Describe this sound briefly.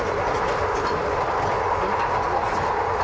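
Passenger train running along the rails: a steady, loud rumble with the clickety-clack of the wheels over the rail joints.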